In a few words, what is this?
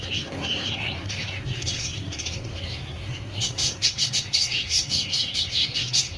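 cage birds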